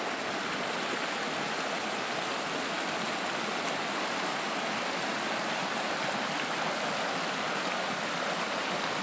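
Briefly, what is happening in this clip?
Steaming hot spring water falling and splashing over rocks.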